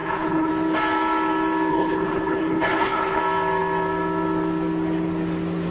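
Clock-tower bell striking slowly, a fresh stroke about every two seconds over a long, steady ringing hum. Near the end a crowd's shout swells up over it.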